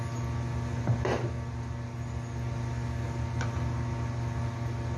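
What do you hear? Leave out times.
Steady low electrical hum.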